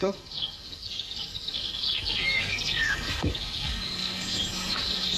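Birds chirping and twittering in a dense chorus of rapid high calls, with a few short whistled notes in the middle and a couple of faint clicks.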